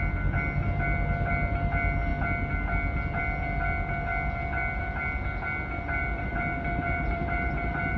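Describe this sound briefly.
A train at the station.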